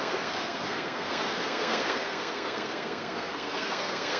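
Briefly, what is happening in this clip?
Sea water rushing and splashing along the hull of a sailboat under way, with wind on the microphone. The rush rises and falls gently as the boat moves through the swell.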